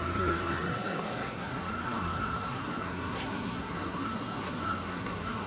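Steady low machinery hum with a thin, steady whine above it that rises slightly in pitch, and a few faint ticks.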